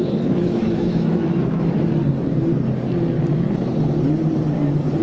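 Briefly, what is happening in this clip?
Jet ski engines running at racing revs, their pitch rising and falling with the throttle.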